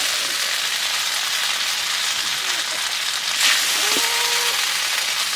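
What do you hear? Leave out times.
Vegetables and noodles sizzling in a hot metal wok while a metal ladle stirs and tosses them, with occasional scrapes and taps of the ladle against the pan.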